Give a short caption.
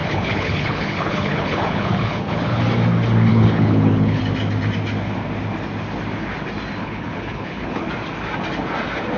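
High-pressure washer spraying water onto a motorcycle, a steady loud rush of spray on metal and wet concrete.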